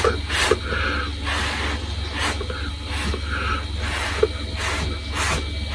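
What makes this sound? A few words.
straw blowing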